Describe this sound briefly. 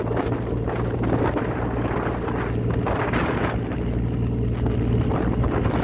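Fishing boat's engine running steadily under way, with wind buffeting the microphone and water rushing along the hull, and scattered light knocks.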